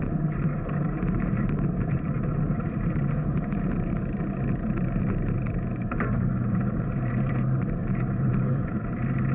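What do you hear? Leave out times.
Bicycle rolling along a paved street: a steady rumbling hum of riding noise, with scattered light clicks and rattles.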